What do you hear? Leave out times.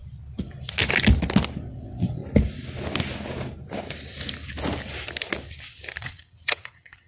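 Plastic wrestling action figures being knocked together by hand.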